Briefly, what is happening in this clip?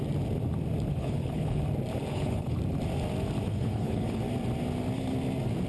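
Racing quad bike's engine heard from on board during a lap, its pitch rising and falling again and again as the throttle is opened and closed.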